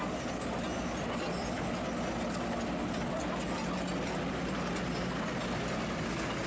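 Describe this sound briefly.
Kobelco SK200 hydraulic excavator running close by, its diesel engine going steadily.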